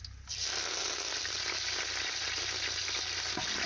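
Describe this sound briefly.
Pork frying and sizzling in a pan, stirred with a utensil that scrapes and knocks against the pan now and then.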